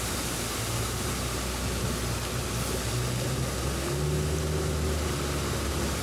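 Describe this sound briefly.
Small boat's outboard motor running steadily at cruising speed, a low hum under an even rushing hiss.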